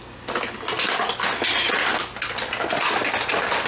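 Crinkling and crackling of a small plastic toy packet being handled and opened, a dense run of sharp crackles starting about half a second in.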